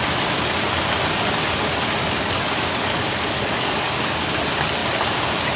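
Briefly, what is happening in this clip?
Steady rain falling on plant leaves: an even hiss with an occasional sharper drop tick.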